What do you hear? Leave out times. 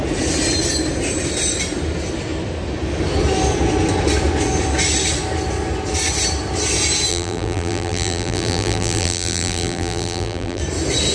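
Norfolk Southern freight cars rolling past close by.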